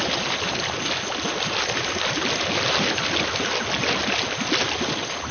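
Shallow river water churned and splashing as a crowd of Nile crocodiles feeds and thrashes, over a steady rush of water. A louder splash comes near the end.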